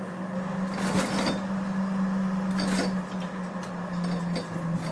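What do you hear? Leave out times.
Vienna Type E1 tram running, heard from the driver's cab: a steady series of clicks and knocks from wheels and running gear.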